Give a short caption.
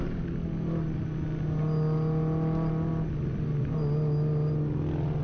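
Honda Civic Nouva's four-cylinder engine heard from inside the cabin, pulling hard uphill in low gear.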